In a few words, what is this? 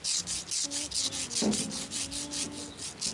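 scraping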